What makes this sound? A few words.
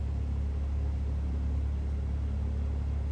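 aircraft engine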